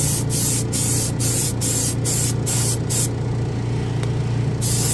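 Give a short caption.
Airbrush spraying metallic lacquer.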